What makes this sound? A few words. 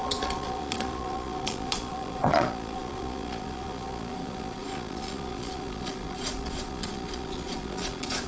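fork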